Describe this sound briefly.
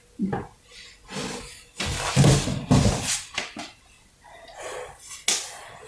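Intermittent rustling and knocking from someone moving and handling things close to the phone.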